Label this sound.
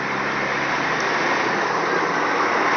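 road vehicle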